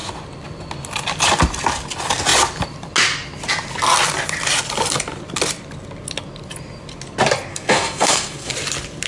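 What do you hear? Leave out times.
Cardboard trading-card blaster box being torn open and handled, with irregular tearing, crinkling and sharp crackles as the flaps are ripped and the foil-wrapped card packs are worked out.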